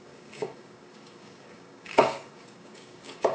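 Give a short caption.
Kitchen knife cutting an orange bell pepper on a plastic cutting board: three separate knocks of the blade striking the board.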